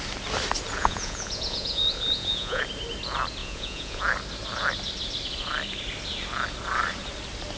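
Wild animal calls: a bird singing a run of quick high notes that fall in pitch, and a series of short rising calls repeated about every half second.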